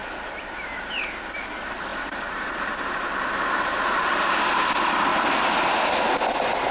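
Diesel-led train approaching, its locomotive and wheels on the rails growing steadily louder as it nears.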